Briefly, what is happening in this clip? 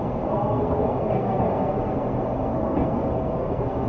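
Steady rumbling room noise of an indoor badminton hall during play.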